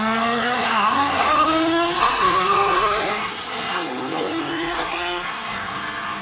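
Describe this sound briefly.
Formula 2 racing sidecar with a Honda CBR600 inline-four engine revving hard as it passes.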